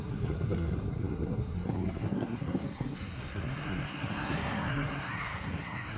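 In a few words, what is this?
jet engine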